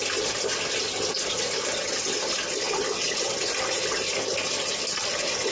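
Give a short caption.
IFB TL-SDG 9.5 kg Aqua top-load washing machine filling its tub for the rinse.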